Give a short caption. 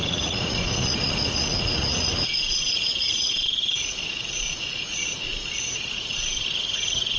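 Night insects calling in woodland: steady high trills and pulsing chirps.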